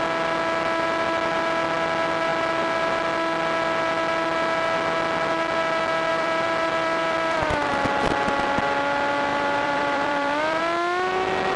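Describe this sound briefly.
RC airplane's motor and propeller heard from the onboard camera, a steady pitched drone that rises and falls with the throttle.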